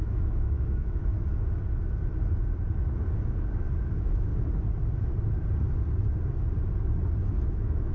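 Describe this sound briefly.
Car travelling on a toll road at speed: a steady low road rumble.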